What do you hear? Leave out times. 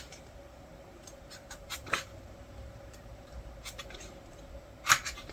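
Pages of a thick photobook being turned by hand.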